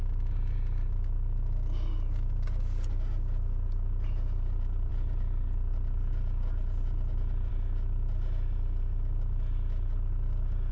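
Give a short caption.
Heavy truck's diesel engine idling steadily, heard from inside the closed cab, with an occasional faint rustle of paper.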